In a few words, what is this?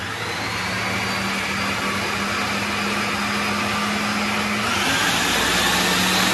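food processor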